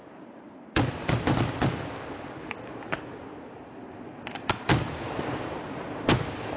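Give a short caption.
Daytime festival fireworks.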